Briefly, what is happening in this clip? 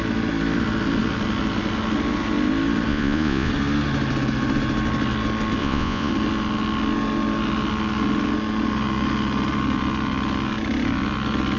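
Dirt bike engine running at trail-riding pace, heard close from the bike itself, its pitch rising and falling as the throttle opens and closes.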